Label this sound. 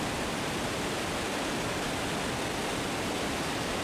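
stream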